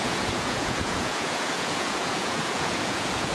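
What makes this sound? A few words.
stream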